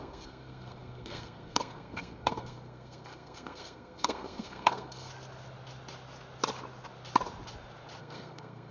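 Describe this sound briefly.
Tennis rally on a clay court.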